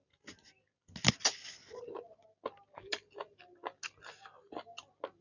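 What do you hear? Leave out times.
Close-up eating sounds of chicken curry and rice eaten by hand.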